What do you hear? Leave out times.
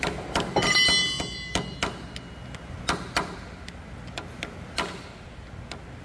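Metal parts clinking and knocking in irregular sharp taps.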